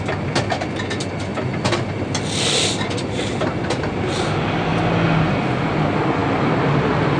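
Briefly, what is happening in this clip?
Steady outdoor urban background noise like distant traffic.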